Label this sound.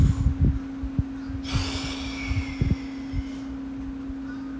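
breathing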